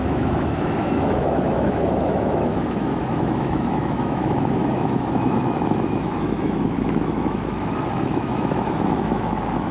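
1997 Land Rover Discovery's V8 engine running as the truck drives along a snowy trail, its mud-terrain tyres rolling through the snow, heard from outside beside the front wheel as a steady, even noise.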